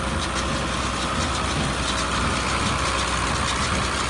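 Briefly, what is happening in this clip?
MTZ Belarus tractor engine running steadily while towing a Kirgizstan small square hay baler that is working along the windrow.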